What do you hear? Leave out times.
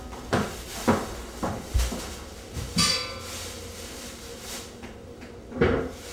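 Kitchen handling sounds.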